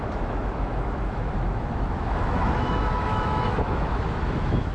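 City street traffic noise: a low, steady rumble of car and road noise. Partway through, a faint steady high tone sounds for about a second.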